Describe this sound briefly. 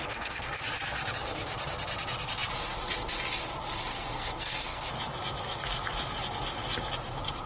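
Fine abrasive paper rubbed on the painted tin toy boat's parts.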